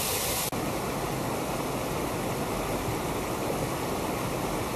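Steady rush of water from a small forest waterfall and stream. Under a second in, the sound shifts abruptly to a duller rush with less hiss.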